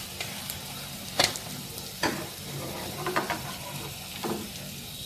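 Hot cooking oil sizzling steadily around a gabin fla piece frying in the pan, with several light clicks and taps of metal utensils against the pan, the loudest about a second in.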